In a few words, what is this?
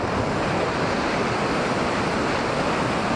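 wind noise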